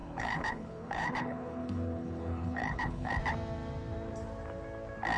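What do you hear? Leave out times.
Frogs croaking.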